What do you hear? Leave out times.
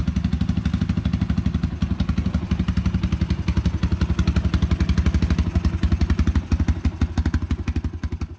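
Custom-built Suzuki 250 cc scrambler motorcycle idling through its aftermarket under-seat exhaust.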